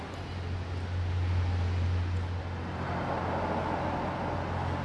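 Steady low mechanical drone under an even rumbling noise, like engine or traffic noise; a higher hum joins about three seconds in.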